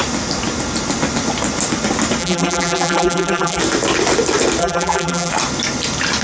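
Gulping a drink straight from a large plastic bottle: a quick run of swallows and small clicking plastic crackles, then a single louder thump near the end.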